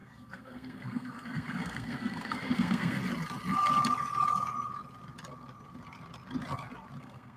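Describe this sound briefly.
Motorized LEGO trains running on plastic track.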